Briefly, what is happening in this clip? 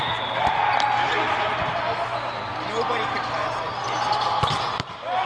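Indoor volleyball play in a large dome hall: indistinct voices of players, a volleyball being hit and bounced, and brief sneaker squeaks on the court. A steady low hum runs underneath.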